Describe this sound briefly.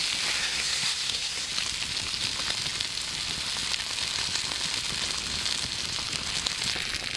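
Thick ribeye steak sizzling steadily in a frying pan over a campfire, with the fire crackling.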